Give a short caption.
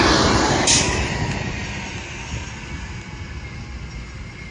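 Diesel city transit buses driving past on the road, engines running and tyres on asphalt, the sound swelling as each bus comes close. A few short, sharp hisses from air brakes cut through.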